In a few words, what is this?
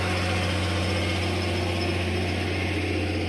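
truck engine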